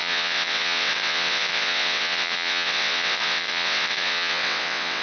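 Water rushing over a small river weir: a steady, even rush.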